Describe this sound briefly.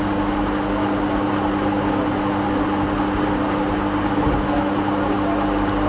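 Steady background hum with a constant low tone and a faint hiss.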